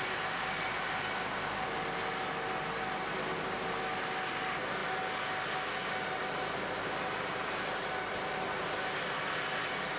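Machinery of air-defence vehicles running: a steady, even drone with a few faint steady whining tones over it.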